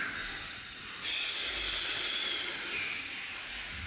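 A group of people breathing audibly in a breathwork session: a long hissing breath swells in about a second in and lasts over two seconds, with the next one starting near the end.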